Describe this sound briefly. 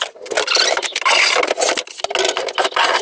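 Hand block plane shaving the edges off softwood battens: a run of short, irregular scraping strokes.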